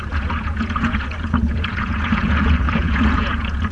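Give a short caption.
Water lapping and trickling against the nose of a stand-up paddleboard, close to the camera at water level, a continuous, uneven splashing over a low rumble.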